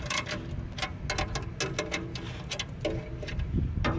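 Offset box wrench clicking and clinking on the motor-mount adjusting bolt of an exhaust fan as it is turned to tension a loose V-belt. The clicks are irregular, over a steady low rumble.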